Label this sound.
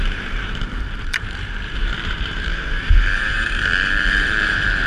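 motorcycle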